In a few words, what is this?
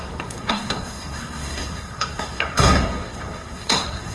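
car wheel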